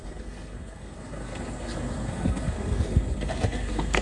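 Low, steady rumble of a vehicle heard from inside its cabin, with a run of short sharp clicks and knocks starting about three and a half seconds in.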